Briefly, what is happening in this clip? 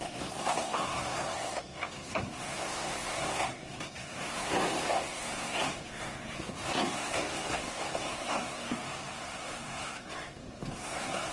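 A plastic pipe used as a straightedge scraped across wet cement render, in repeated rasping strokes with short breaks between them.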